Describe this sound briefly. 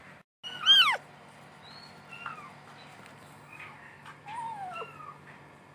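Young kittens mewing repeatedly: short, high, thin calls that rise and fall in pitch.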